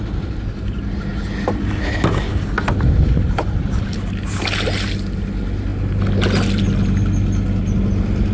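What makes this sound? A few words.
boat engine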